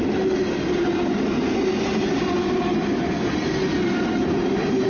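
Double-stack intermodal freight train's well cars rolling past close by: steel wheels on rail making a loud, steady rumble with a steady ringing tone above it.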